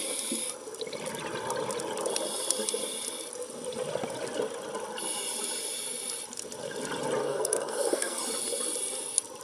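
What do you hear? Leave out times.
Underwater sound of a scuba diver breathing through a regulator.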